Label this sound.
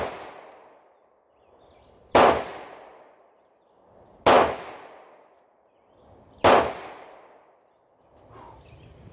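pistol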